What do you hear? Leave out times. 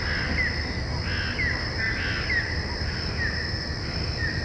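Outdoor background of birds chirping and a steady high-pitched insect drone, the ambience changing abruptly several times where clips are joined.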